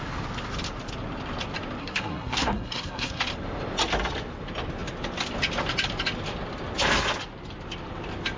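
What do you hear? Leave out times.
Heavy rotator tow truck's diesel engine idling steadily.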